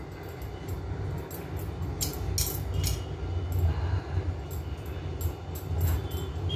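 Boiled basmati rice being scooped by hand from a steel strainer and dropped into a steel pot, with soft rustling and several light metal clinks and scrapes, the loudest a little over one and a half seconds in. A steady low hum runs underneath.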